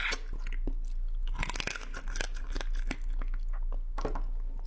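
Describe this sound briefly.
Close-up chewing and crunching as a person bites into and eats a crab, its shell and legs cracking between the teeth in irregular bursts, over a low steady mains hum.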